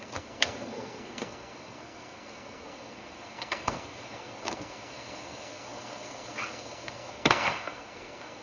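Wooden kitchen cabinet drawers and doors being opened and shut: a string of knocks and clunks, the loudest near the end, over a low steady hum.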